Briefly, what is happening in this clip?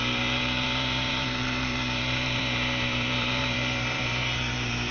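ATV engine running steadily at cruising speed, a constant drone that barely changes in pitch.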